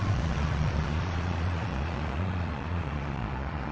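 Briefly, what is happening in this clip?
Road traffic passing.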